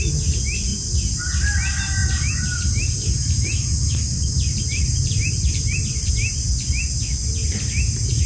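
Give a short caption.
Outdoor insect chorus.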